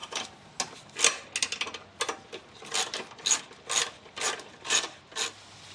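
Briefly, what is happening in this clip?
3/8-inch socket ratchet clicking as it backs out the bolts fastening a lawn mower carburetor to the engine.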